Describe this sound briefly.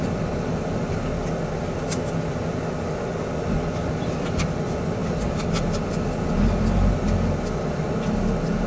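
Truck's diesel engine running steadily as heard from inside the cab while driving on a dirt road, with a few faint rattles, played back at double speed.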